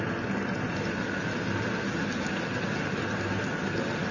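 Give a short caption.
Hot oil in a frying pan sizzling and crackling as raw samosas are slid in and begin to deep-fry.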